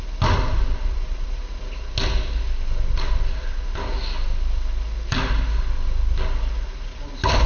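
A footvolley ball struck back and forth in a rally: about five sharp thuds one to two seconds apart, each echoing briefly in a large hall, the loudest near the end. A low steady hum runs underneath.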